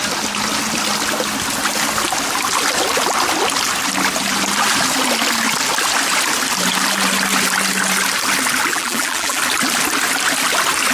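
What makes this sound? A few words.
stream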